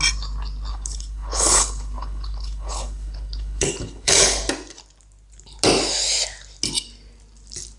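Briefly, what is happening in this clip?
Close-up eating sounds: a metal fork clinking and scraping on ceramic plates and mouth chewing of noodles, in many short, irregular bursts over a steady low hum.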